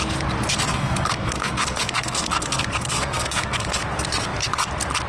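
Scissors snipping quickly and repeatedly, a few short clicks a second, as earthworms and bloodworms are chopped into a fine mush for groundbait.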